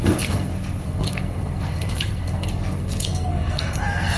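Person eating by hand, chewing and biting food, with a few short crisp clicks. A chicken calls in the background near the end, a few rising and falling cries, over a steady low hum.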